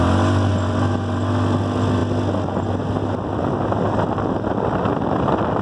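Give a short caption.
Yamaha Rhino 450 side-by-side's single-cylinder four-stroke engine running under way, with wind rushing over the microphone.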